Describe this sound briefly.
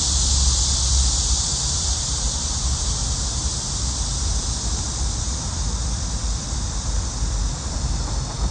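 Steady high-pitched chirring of insects, with a low rumble underneath.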